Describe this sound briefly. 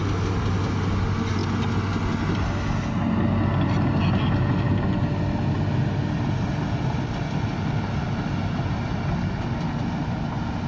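Diesel engine of heavy earthmoving equipment running steadily.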